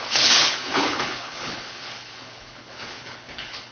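Plastic shipping wrap crinkling and rustling as it is pulled off and bunched up, loudest in the first second, then a few softer rustles that fade.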